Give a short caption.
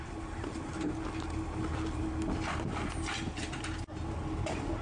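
A steady engine hum with scattered knocks and metallic clanks from a wheeled lift platform being pushed by hand over grass.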